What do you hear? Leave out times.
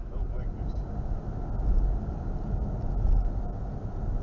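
Road and engine noise inside a moving car, picked up by a dashcam microphone as a steady low rumble.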